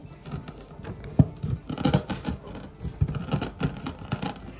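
A kitchen knife cutting on a board: irregular short knocks and clicks, several a second, that die away about four and a half seconds in.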